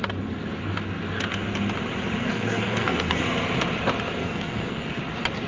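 Portable gasoline generators running steadily, a continuous engine drone with a low hum, with scattered small clicks and rattles.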